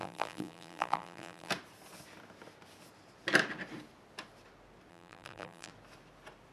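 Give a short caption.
Small screwdriver and hands working the plastic bottom case of a laptop: a steady run of light clicks and taps, with a few louder sharp plastic snaps and knocks.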